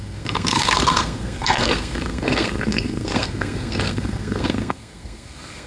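Fried churros being bitten and chewed, crisp and crunchy: a bite about half a second in, another at about a second and a half, then crunchy chewing that cuts off just before five seconds. A brief low thump near the end.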